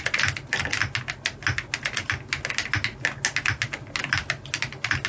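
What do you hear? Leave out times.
Typing at a normal pace on a Zoom75 EE mechanical keyboard with WS Morandi switches, with no PCB or case foam fitted: a steady run of key clacks.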